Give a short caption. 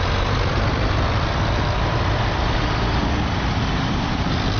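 Ford 3600 tractor's three-cylinder engine running steadily as the tractor drives down the road, under road and wind noise.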